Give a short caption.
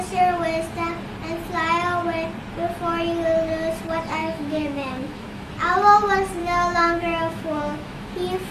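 A young girl singing, with long held notes and short breaks between phrases.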